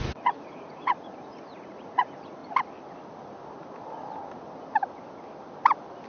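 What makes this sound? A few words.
bird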